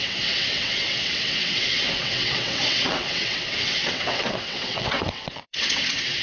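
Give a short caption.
Metal tools and engine parts clinking and knocking under a truck's hood during hand work at the alternator and accessory belt, over a steady hiss.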